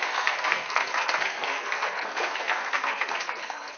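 Audience applauding, a dense clatter of many hands clapping, with a single sharp knock near the end.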